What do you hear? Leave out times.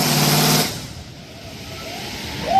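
Supercharged Hemi V8 of a Pro Mod drag car running hard on a hub dyno during a dyno pull.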